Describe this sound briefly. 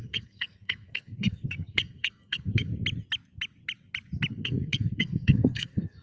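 Caged black francolin calling.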